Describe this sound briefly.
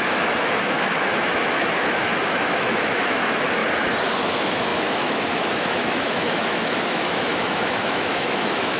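River rapids rushing steadily over rocks, a loud continuous wash of whitewater.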